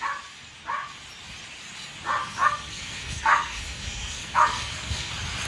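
An animal calling six times in short single calls, two of them close together about two seconds in.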